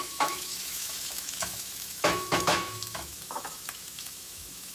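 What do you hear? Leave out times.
Rosemary leaves and lemon zest sizzling gently in olive oil in a stainless steel pan, stirred with a wooden spoon that knocks and scrapes against the pan so that it rings briefly.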